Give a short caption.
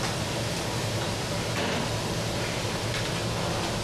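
Steady hum of kitchen ventilation, with two brief knocks.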